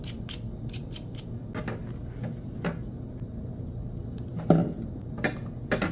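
A small cleaning brush scraping and clicking inside the blade housing of a Wahl Detailer trimmer, working out packed hair that oil has made sticky. There are scattered light scrapes and a few sharper clicks near the end, over a steady low hum.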